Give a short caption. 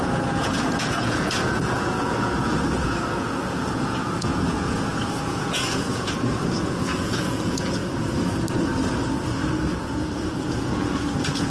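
Inside a rheostat-controlled Korail Line 1 electric train running on the track, with wheel-on-rail rumble and sharp clicks over rail joints.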